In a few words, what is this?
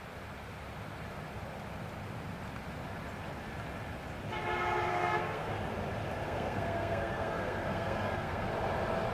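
vehicle horn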